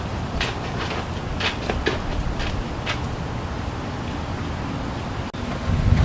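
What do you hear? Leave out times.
Outdoor ambience with a bird chirping.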